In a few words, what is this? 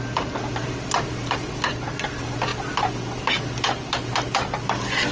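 spoon stirring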